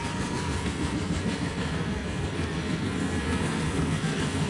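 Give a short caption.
Loaded covered hopper cars of a CSX grain train rolling past close by, steel wheels rumbling and clacking over the rails.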